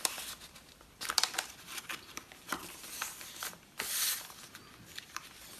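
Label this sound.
paper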